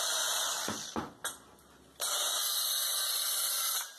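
Small handheld mini circular saw running as it trims a notch in a bamboo slat. It stops about a second in, with a few sharp clicks, then starts again abruptly and runs until it cuts off near the end.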